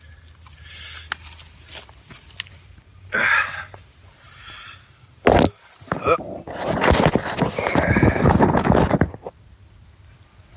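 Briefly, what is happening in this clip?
A person breathing hard in short breaths and sighs throughout.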